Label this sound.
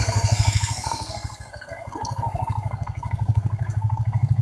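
motorcycle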